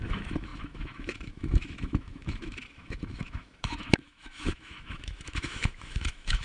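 Wind buffeting and rubbing on the microphone of a body-worn GoPro in an open skeleton housing as the wearer runs and jumps, with irregular thumps from footfalls and landings.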